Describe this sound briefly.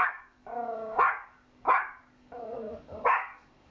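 Yorkshire Terrier barking repeatedly in short, sharp barks, with a few longer, drawn-out barks among them.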